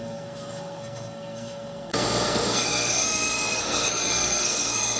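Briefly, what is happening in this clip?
Power tools cleaning trolling-motor parts. A drill press briefly spins the armature shaft against sandpaper.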